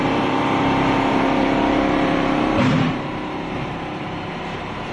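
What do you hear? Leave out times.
Richpeace computerized single-needle quilting machine running: a steady machine hum made of several held tones that shift in pitch and level in stretches as it works.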